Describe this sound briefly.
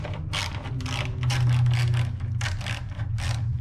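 Ratchet wrench clicking in rapid, even clicks as it unscrews 10 mm bolts.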